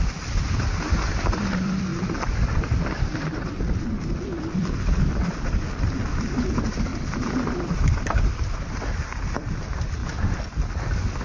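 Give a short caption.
Mountain bike descending a rough trail at speed: tyres rolling over rock and gravel, with frequent knocks and rattles from the bike, over a steady rush of wind on the microphone.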